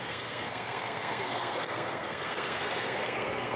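Skate wheels rolling on asphalt: a steady rushing noise that swells briefly about halfway through.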